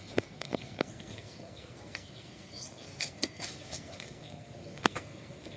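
Scattered sharp clicks and taps of plastic PVC pipe fittings being handled and pushed together on the pipe, the loudest about four and a half seconds in. Birds chirp faintly in the background.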